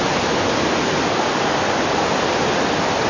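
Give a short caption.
Waterfall crashing down a high rock face.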